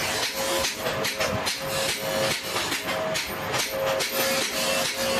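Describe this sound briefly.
A hammer forging a red-hot leaf-spring steel knife blade on an anvil.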